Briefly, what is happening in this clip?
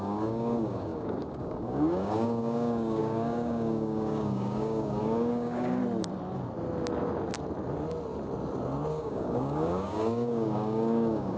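Lynx Commander snowmobile engine running under constantly changing throttle while plowing through deep powder.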